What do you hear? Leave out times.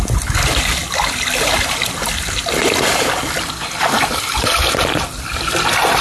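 Water sloshing and splashing irregularly around legs wading through a shallow pond.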